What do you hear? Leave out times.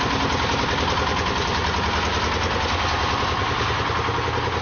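Engine-driven drum concrete mixer running steadily, its drum turning a load of stone aggregate and concrete.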